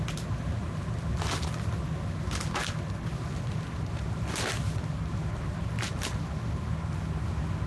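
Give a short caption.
Candy wrappers and cardboard chocolate boxes crinkling as a cat paws at them.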